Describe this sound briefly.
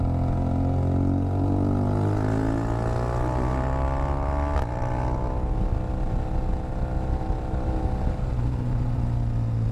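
BMW R1200GS flat-twin engine heard from on board while riding.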